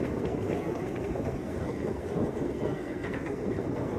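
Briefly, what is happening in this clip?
Deck ambience aboard a large ship.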